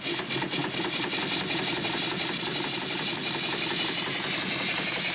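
Small vertical steam engine running, its short exhaust pipe blowing a lot of steam: a rapid, even beat of exhaust puffs over a continuous loud hiss.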